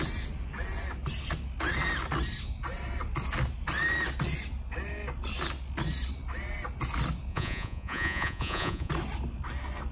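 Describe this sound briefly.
Servo-driven grippers of a 3D-printed Otvinta Rubik's Cube solving robot gripping and turning the cube through its solving moves.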